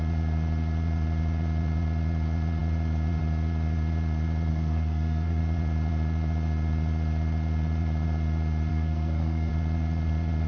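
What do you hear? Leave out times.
Steady drone of a helicopter heard from inside the cabin: a low hum with several higher steady tones above it and a faint hiss, unchanging throughout.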